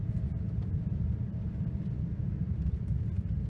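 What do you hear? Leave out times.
Cabin noise of a Boeing 787-9 airliner rolling on the ground: a steady, loud low rumble of engines and airframe.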